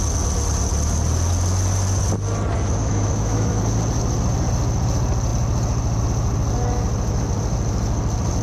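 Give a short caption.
Farm machinery engines running steadily at close range: a John Deere B tractor pulling a ground-driven manure spreader as it throws manure, alongside a Gehl 4400 skid-steer loader, with a steady high-pitched whine over a low, even throb.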